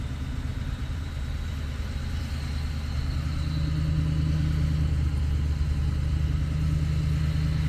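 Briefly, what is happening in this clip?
Engine and tyre rumble of a car driving on a wet road, heard from inside the cabin.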